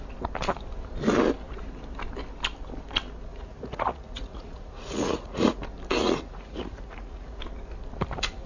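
Close-miked, wet eating sounds: chewing and slurping of noodles and soft pieces in a spicy broth. Irregular small mouth noises run throughout, with louder slurps about one, five and six seconds in.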